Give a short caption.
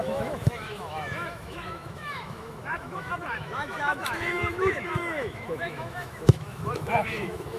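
Distant shouts and calls of players and spectators across an open football pitch.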